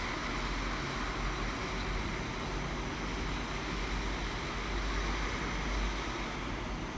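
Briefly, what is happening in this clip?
An ICE-T high-speed train at a platform.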